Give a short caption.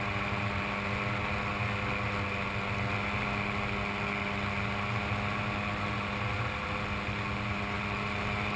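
Powered paraglider (paramotor) engine and propeller running steadily in flight, a constant pitched drone.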